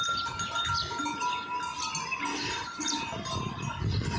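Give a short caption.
Bells on grazing cattle tinkling at the same few fixed pitches, with birds chirping over them.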